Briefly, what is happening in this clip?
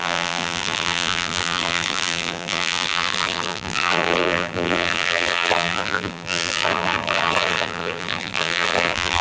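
A spade chopping and scraping into wet soil at an irrigation ditch bank, with clods and mud splashing into the water.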